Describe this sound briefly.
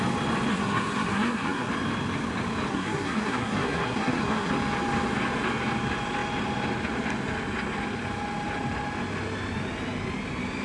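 Erfurter Bahn RegioShuttle (Stadler RS1) diesel railcar running past close by, its engine sound steady and loud.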